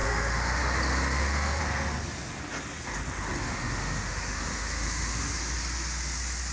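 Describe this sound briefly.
Scania R113 tractor unit's 11-litre straight-six diesel pulling a trailer past and away.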